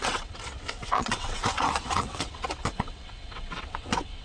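Plastic blister card of a diecast car being handled and turned over in the hand: a few sharp clicks and taps of the plastic bubble and cardboard, with light rustling.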